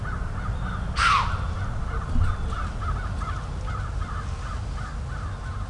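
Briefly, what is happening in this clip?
Crows cawing.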